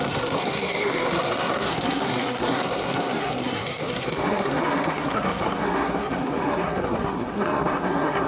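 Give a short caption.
Align T-Rex 600E Pro electric RC helicopter's motor and rotor running steadily.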